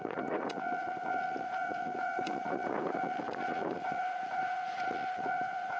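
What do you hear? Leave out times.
EF210 electric freight locomotive and its train approaching and passing.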